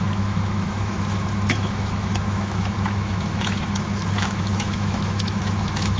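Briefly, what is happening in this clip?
Slices of meat frying in bubbling oil in a stainless steel saucepan: a steady sizzle with scattered pops and the clicks of a metal utensil turning them, over a steady low hum.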